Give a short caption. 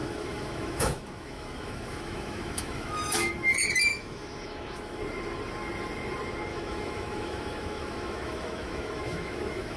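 Steady whirring of an equipment shelter's air conditioning and cooling fans.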